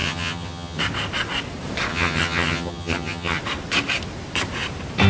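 Folded-paper origami button toys pressed down by fingertips, the inner paper cube sliding into its box with short crackly scraping strokes, in quick clusters about once a second. A guitar tune starts near the end.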